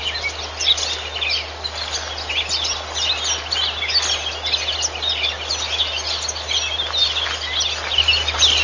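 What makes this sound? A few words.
birds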